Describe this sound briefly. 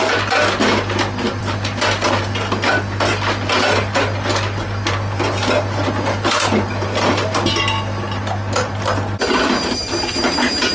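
Empty metal tin cans clanking and rattling against each other in a plastic tray as dogs nose through them, with irregular clatters as cans are knocked out and roll on the floor.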